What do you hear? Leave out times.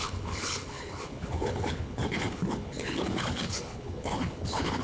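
A Micron fine-liner pen writing on paper: quick scratchy strokes of the pen tip in bursts as words are formed, with short pauses between words.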